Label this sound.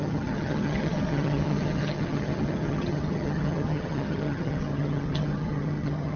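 rumble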